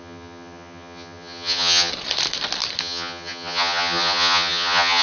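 Sudden splashing and sloshing starting about one and a half seconds in, as a snakehead strikes the lure at the surface and thrashes on the line, with sharp crackling noise.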